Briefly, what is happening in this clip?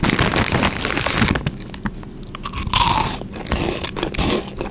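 Close-miked chewing and biting of Sour Power Straws mango sour candy straws.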